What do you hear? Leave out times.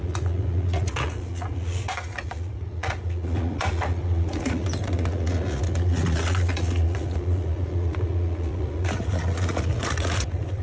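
Scattered clinks and taps of kitchenware as cups, plates and utensils are handled while tea and snacks are served, over a steady low hum. The taps come irregularly.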